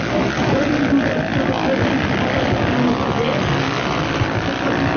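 Motocross motorcycle engines running on the race track, their pitch rising and falling as the riders work the throttle.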